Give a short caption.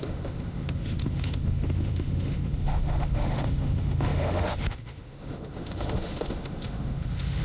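Steady low rumble with scattered knocks and rustles as a freshly caught bass and a hanging scale are handled in a small boat.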